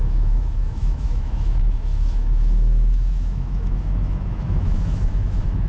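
A car driving slowly, heard from inside the cabin: a steady low rumble of engine and tyres on the road.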